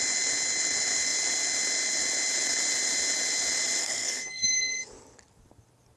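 A long, steady breath blown into a handheld breathalyzer's mouthpiece while the tester sounds a continuous high beep, as it does while taking a breath sample. The blowing stops about four seconds in, and the beep stops half a second later.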